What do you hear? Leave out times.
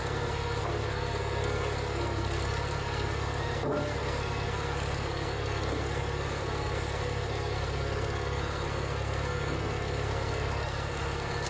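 Garden tractor engine running steadily at idle while its hydraulic front loader moves the bucket.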